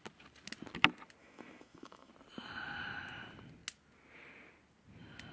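A person breathing heavily right at the microphone: a few long breaths about a second each. A single sharp snap a little over half a second in is the loudest sound.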